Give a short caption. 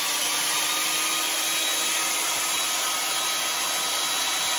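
Ryobi 10-inch table saw running with a freshly fitted replacement blade.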